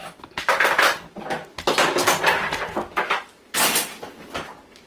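Rustling and bumping handling noise from a phone camera being picked up and carried, in several rough stretches that die away near the end.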